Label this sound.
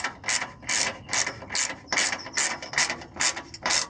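ratchet wrench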